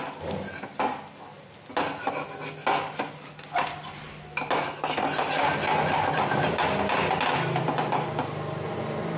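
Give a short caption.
Metal spatula scraping and tapping against a flat iron tawa in a quick, irregular run of strokes, working under the edge of a besan dhirde to loosen it for flipping.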